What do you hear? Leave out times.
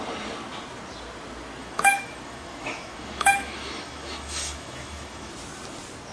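Tradetec TR141-C touchscreen car head unit giving its short key-press beep with each tap on the screen, about ten identical high beeps at irregular intervals.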